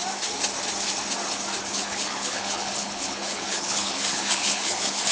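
Paintbrush scrubbing on a canvas: a run of quick, scratchy strokes, over a steady low hum.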